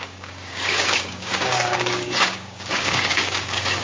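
Clear polythene kit bag crinkling and rustling in irregular swells as plastic model-kit sprues are slid out of it.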